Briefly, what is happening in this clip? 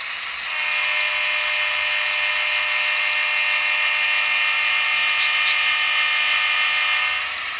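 Sampled horn of an HO-scale Atlas GE diesel model, played by its Tsunami sound decoder: two long blasts and one short blast, over the steady sampled engine sound of the GE diesels.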